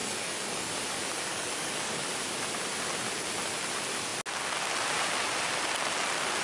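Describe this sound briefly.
Loud, steady rushing of a river in flood after heavy rain, a muddy torrent.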